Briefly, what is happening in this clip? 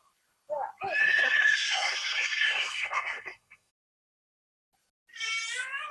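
Two faint, drawn-out, high-pitched calls, each sliding slowly down in pitch.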